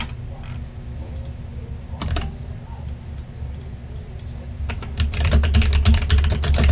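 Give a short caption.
Computer keyboard typing: scattered key clicks.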